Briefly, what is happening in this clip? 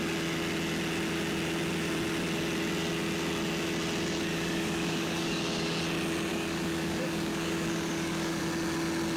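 1946 Stinson 108's piston engine and propeller droning steadily in flight, heard from inside the cabin.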